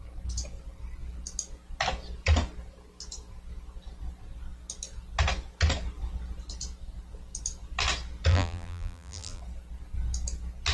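Computer mouse and keyboard clicks: sharp separate clicks every second or so, several in pairs about half a second apart, with lighter ticks between them, over a faint low hum.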